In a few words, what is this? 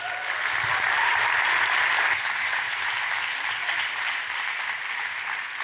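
audience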